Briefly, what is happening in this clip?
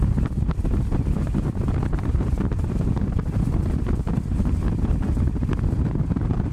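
Road noise of a moving car heard from inside the cabin: a steady low rumble of tyres and engine.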